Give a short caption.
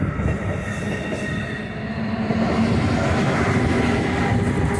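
Amtrak Amfleet passenger cars rolling past close by: a steady rumble of steel wheels on rail, with a faint high wheel squeal.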